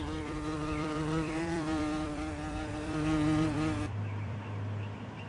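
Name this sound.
insect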